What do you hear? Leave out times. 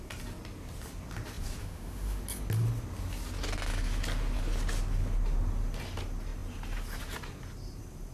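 Scissors cutting through paper.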